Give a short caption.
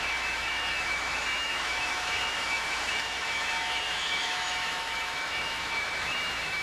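O-gauge model trains running on three-rail track: a steady rolling whir of wheels and motors.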